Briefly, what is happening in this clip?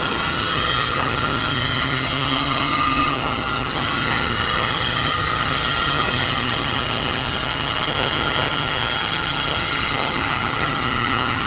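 Beta RR50's 50cc two-stroke engine at high revs under hard acceleration, its rev limiter disconnected.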